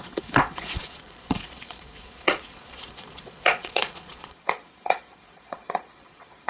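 Silicone pop bubbles on the quiet side of a butterfly dimple fidget toy being pressed in one after another. They make about a dozen sharp, irregularly spaced clicks.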